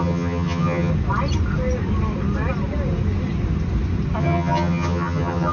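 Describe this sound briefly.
Steady low cabin rumble inside a parked Boeing 737 airliner, with faint passenger chatter and a few light clicks in the background.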